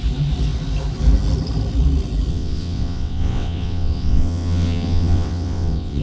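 A loud, steady low rumble, dense in the deep bass, with no clear breaks.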